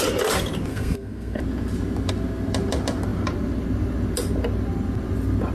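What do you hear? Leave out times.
Scattered light clicks and taps over a steady low hum.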